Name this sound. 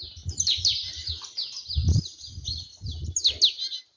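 songbird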